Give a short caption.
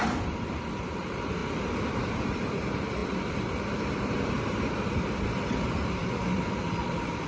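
Autocar WXLL front-load garbage truck's diesel engine revving to power the hydraulics as the arms lift a dumpster over the cab.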